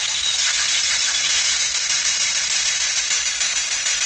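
Ghost box radio scanning through stations: a loud, steady hiss of static with a rapid flicker as the tuning sweeps.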